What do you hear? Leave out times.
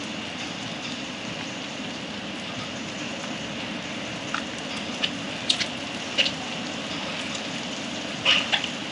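Petrol pump nozzle running fuel into a car's tank: a steady rushing hiss with a faint high whine.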